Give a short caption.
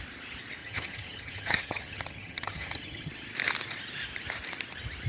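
A flock of small parrots calling from the trees in short, sharp screeches.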